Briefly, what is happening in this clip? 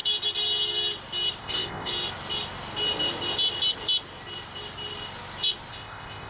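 Car horns honking in repeated beeps from a passing line of cars, over a steady traffic hum.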